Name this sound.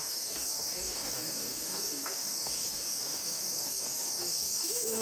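cicada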